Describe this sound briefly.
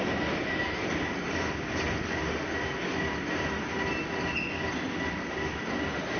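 Steel wire nail making machine running: a loud continuous metallic clatter with a steady high whine.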